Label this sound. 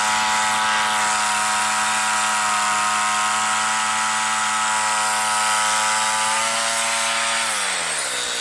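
sawmill engine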